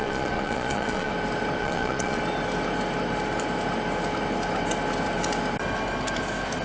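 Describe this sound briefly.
EMD GP40PH-2 diesel locomotive's turbocharged 16-cylinder EMD 645 engine idling, a steady running sound with a held whine.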